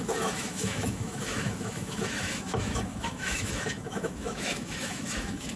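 Wild-herb tea leaves being pan-roasted by gloved hands in a hot cast-iron cauldron: faint rustling and scratching as the leaves are tossed and rubbed against the iron, with one sharp click a little before the three-second mark.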